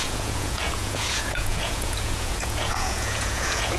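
A person eating: quiet chewing with faint scattered clicks, and one sharper click about one and a half seconds in.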